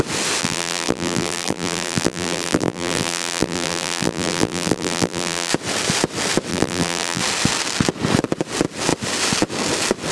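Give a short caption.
Aerial fireworks bursting overhead.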